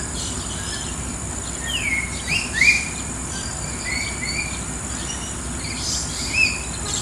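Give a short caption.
Small birds chirping in quick, short, falling notes over a steady high insect buzz.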